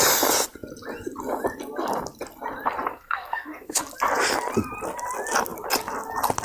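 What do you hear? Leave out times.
Close-up eating sounds: wet chewing, squishing and sharp lip-smacking clicks as a man eats rice and boiled pork trotter with his hands.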